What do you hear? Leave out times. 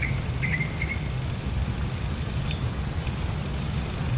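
Steady, high-pitched chorus of insects.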